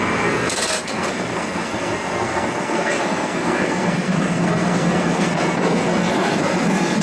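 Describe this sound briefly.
Preserved Rotterdam museum tram, heard from aboard as it runs along the line.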